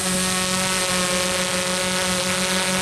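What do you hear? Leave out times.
TBS Discovery quadcopter hovering, its four DYS BE3608 630kv pancake-type brushless outrunner motors and propellers making a steady, many-toned buzz that wavers a little in pitch as the motor speeds adjust.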